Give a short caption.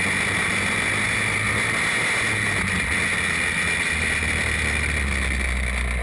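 Racing champ kart's small engine running hard, heard close from on board the kart.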